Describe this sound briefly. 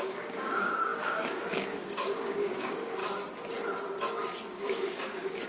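A steady high-pitched tone runs throughout under faint background sounds.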